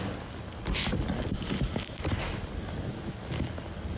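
A series of light, irregularly spaced clicks and knocks, starting about a second in, over a faint steady background.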